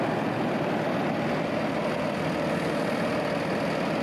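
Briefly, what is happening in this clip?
Fendt 820 Vario tractor's six-cylinder diesel engine idling steadily.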